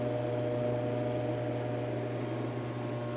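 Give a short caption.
Electric stand fan running at top speed while oscillating, fed through a series bank of test lamps: a steady motor hum with a higher whine over it. The noise comes from a worn shaft and bushings with too much play.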